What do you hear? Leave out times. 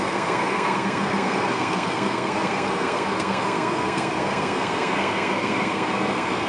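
Electric passenger train running along the line, heard from inside the driver's cab: a steady rolling rush with a constant hum.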